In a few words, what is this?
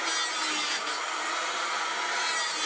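electric planer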